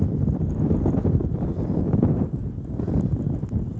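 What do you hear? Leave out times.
Wind buffeting the microphone on an open boat deck: a low, uneven rumble with no clear pitch.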